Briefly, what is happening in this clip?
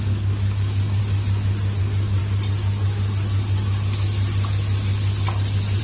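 Chopped onion sizzling in oil and butter in a stainless-steel kadhai as it is stirred with a silicone spatula, sautéing toward translucent, with a few light taps of the spatula. A steady low hum runs underneath.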